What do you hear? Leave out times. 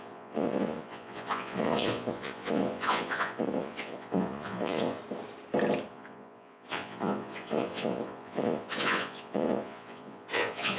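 A ladle dipping into a large metal pot of curry and pouring it into a stainless-steel serving dish: repeated knocks and scrapes of the ladle against the pot, with the pot ringing, and splashes and drips of the broth.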